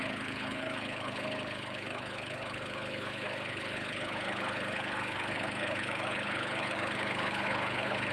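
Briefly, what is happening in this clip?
Small gasoline engine-driven water pump running steadily, pumping water up from a shallow well, with water splashing out around the pump body.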